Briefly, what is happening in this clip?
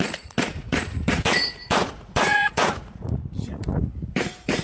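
Rapid pistol fire on a practical shooting stage: many shots, mostly in quick pairs, broken by a few short pauses. Steel targets ring after some of the hits.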